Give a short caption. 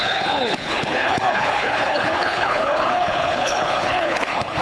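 Live game sound from an indoor basketball court: a ball bouncing on the floor, with many players and spectators talking and calling out over each other.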